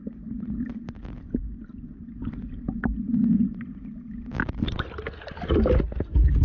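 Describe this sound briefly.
Stream water gurgling, with scattered clicks and knocks.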